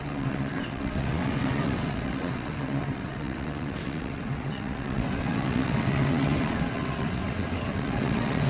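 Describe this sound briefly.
Inside a 2008 MAN Lion's Classic CNG city bus under way: the drive runs with a loud whine that rises and falls in pitch several times as the bus speeds up and slows down, over the engine's steady rumble. The uploader calls it a noisy differential and ties it to the bus's ZF Ecomat drivetrain.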